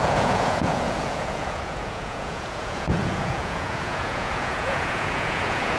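Aerial firework shells bursting: two sharp bangs, about a second and three seconds in, the second the louder, over a steady wash of surf on the beach.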